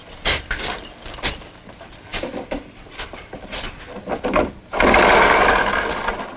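Scattered clicks and knocks, then a barred jail-cell door being slid open for about two seconds, ending in a sharp clank.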